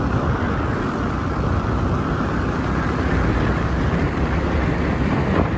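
Steady wind rumble on the microphone mixed with the noise of a moving road vehicle.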